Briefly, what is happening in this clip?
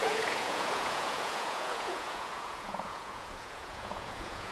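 Surf washing steadily on a sandy beach, with a few short calls from northern elephant seals squabbling in a resting pile.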